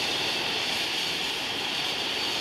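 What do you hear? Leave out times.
Airbus H135 helicopter running on the ground after engine start, its main rotor turning: a steady high turbine whine over even rotor and engine noise.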